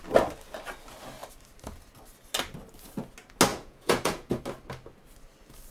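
Packaging being handled on a tabletop: a series of irregular knocks and clicks as a trading-card box is opened and the inner card box is taken out, the loudest knock a little before four seconds in.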